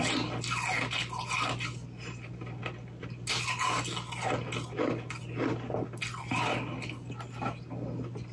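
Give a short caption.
Hard ice being bitten and chewed close to the microphone: an edible ice popsicle, white ice frozen onto a clear ice stick, giving irregular sharp cracks and crunches.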